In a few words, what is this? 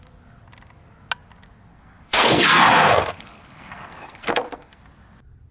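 shotgun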